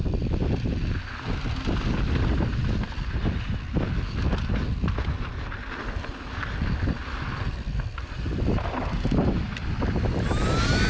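Wind rushing over the microphone of a camera riding on a mountain bike during a fast descent of a dry dirt trail, with tyre noise and frequent small knocks and rattles from the bike over bumps.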